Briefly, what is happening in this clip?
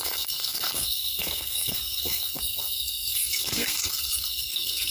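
Night insects, crickets among them, chirping steadily in a high even chorus.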